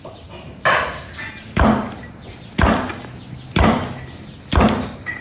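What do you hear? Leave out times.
Kitchen knife chopping vegetables on a wooden cutting board.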